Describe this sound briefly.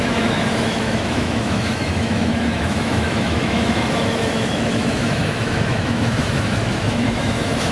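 Double-stack container train's well cars rolling past close by: a steady heavy rumble and clatter of steel wheels on the rail. A faint high wheel squeal comes and goes over it.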